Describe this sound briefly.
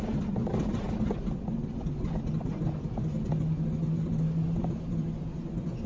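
A road vehicle's engine running steadily while driving, over low road and wind rumble.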